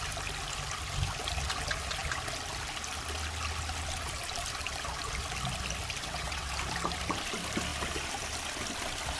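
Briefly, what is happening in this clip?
A river flowing steadily, an even rushing of water.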